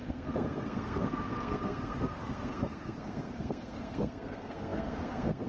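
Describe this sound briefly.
Tatra T3 tram passing close by, its wheels clattering and knocking over the rails.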